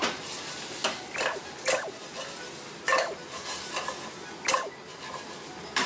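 A kitchen utensil stirring in a pot on the stove, knocking and scraping against it about seven times at irregular intervals, over a light sizzle.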